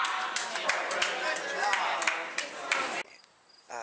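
Loud bowling-alley din: people's voices mixed with sharp clattering knocks, cutting off abruptly about three seconds in, after which faint high chirps are left.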